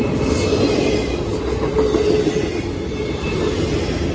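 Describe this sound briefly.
Double-stack intermodal freight train's well cars rolling past: a steady rumble of steel wheels on the rails, with faint thin wheel squeals coming and going.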